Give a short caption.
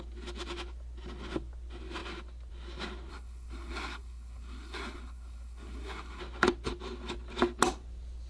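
The plastic halves of a BOBLOV magnetic body-camera clip rubbing and scraping against a wooden drawer panel, held together by their magnets through the wood.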